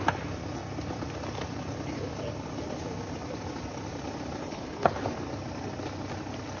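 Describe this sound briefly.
A steady engine or motor running with a low hum, starting suddenly.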